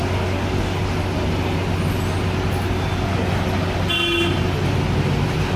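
A steady low hum under a noisy background, with one short tooting note about four seconds in.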